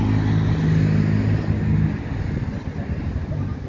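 Road vehicle engine running with a steady low hum that fades away a little past halfway, leaving a rough low traffic rumble.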